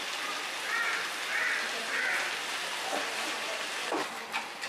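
Onions and tomatoes sizzling in hot oil in an iron kadai, with three soft scrapes of a wooden spatula in the first half, then a few sharp knocks of the spatula against the pan from about three seconds in.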